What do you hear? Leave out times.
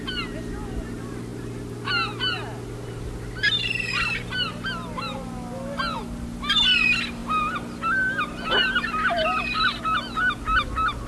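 Birds calling over and over in short, sliding calls.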